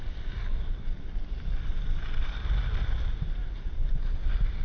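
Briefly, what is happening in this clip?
Wind buffeting an action camera's microphone while skiing downhill, a steady low rumble, with the hiss of skis scraping across packed snow swelling up a few times during turns.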